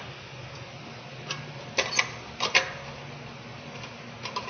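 Sharp clicks and light knocks, several in quick pairs, from an opened-up rice cooker's metal and plastic body being handled and tilted.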